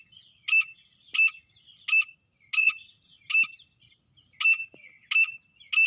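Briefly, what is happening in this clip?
Grey francolin calls.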